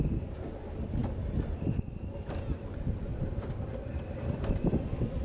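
Alpine coaster sled running fast down its steel tube rails: a steady low rumble from the wheels, with irregular clacks and knocks and a faint steady hum. Some wind on the microphone.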